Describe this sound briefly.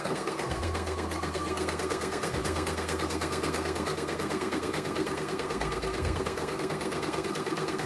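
Computerized household embroidery machine stitching a design: a fast, even rattle of needle strokes, with a motor whine that shifts a little in pitch as the speed changes.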